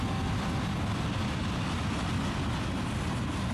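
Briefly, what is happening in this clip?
Freight cars of a long train rolling past: a steady rumble and clatter of wheels on rail.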